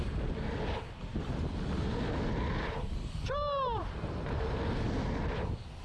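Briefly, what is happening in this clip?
Wind rushing over a helmet-mounted camera microphone as a mountain bike rides fast through a line of dirt jumps, with knobby tyres rolling on packed dirt.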